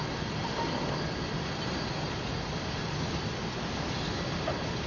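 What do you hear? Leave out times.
Freight train wagons, Cargowaggon covered vans, rolling steadily past on the rails.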